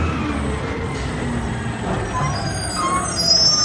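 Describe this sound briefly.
Automated side-loader garbage truck's diesel engine running as it pulls up and stops, with several short sharp air-brake hisses and a wavering whine.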